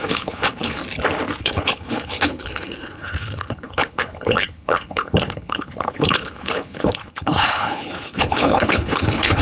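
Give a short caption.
Close-miked chewing of half-dried herring (gwamegi) wrapped in vegetables.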